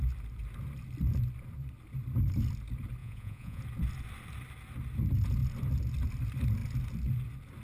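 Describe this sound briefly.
Sculling boat under way in choppy water: wind buffets the microphone and water rushes along the hull.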